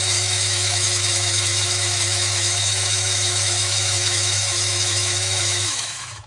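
Small electric spice grinder running steadily at full speed, with a steady motor whine, grinding spices into a marinade paste. It is switched off about five and a half seconds in and its pitch falls briefly as the motor winds down.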